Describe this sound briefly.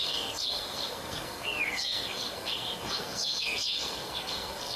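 Common starling singing: a long, unbroken run of short chattering notes mixed with a few slurred whistles.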